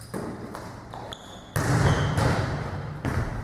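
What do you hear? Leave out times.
Volleyball drill on a gym sport court.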